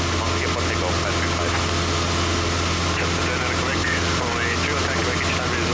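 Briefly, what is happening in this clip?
Super Decathlon's four-cylinder Lycoming engine and propeller droning steadily in cruise flight, heard from inside the cockpit.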